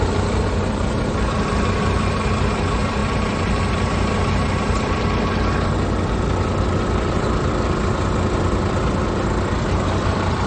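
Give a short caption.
Scania P280's 9-litre five-cylinder diesel engine idling steadily, heard close up at the open engine bay.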